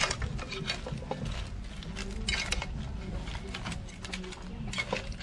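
Metal spoon scraping and clinking against a metal cooking pot as crabs are stirred, with irregular clinks and scrapes of shells and utensil against the pot.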